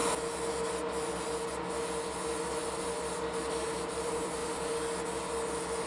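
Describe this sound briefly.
Airbrush hissing as it sprays paint onto a plastic model car body, over the steady hum of a small motor.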